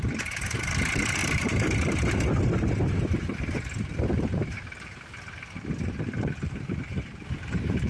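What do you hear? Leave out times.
Massey Ferguson 241 DI tractor's three-cylinder diesel engine running under load while it pulls a single-shank tillage implement through dry field soil. The sound swells and fades as the tractor moves.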